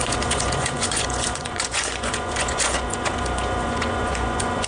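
Baseball trading cards being handled and sorted by hand: a string of quick light flicks, clicks and rustles, irregular in spacing, over a steady electrical hum.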